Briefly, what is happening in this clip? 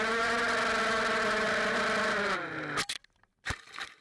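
Brushless motors of a ZMR 250 racing quadcopter (DYS 1806 motors) whining steadily in flight, the pitch wavering slightly.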